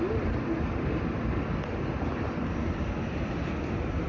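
Steady rumble of an R46 subway car rolling along elevated track, heard from inside the car.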